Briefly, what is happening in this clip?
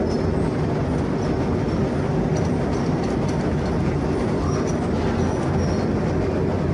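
Steady, loud machinery running with a constant hum, and a few light clicks and knocks over it.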